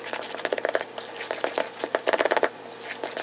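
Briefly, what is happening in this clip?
Metal spoon stirring and scraping thick buttercream icing in a plastic tub, in repeated bursts of scraping and clacking against the sides.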